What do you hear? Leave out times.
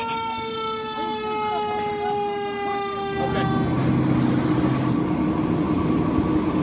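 A fire engine siren winding down.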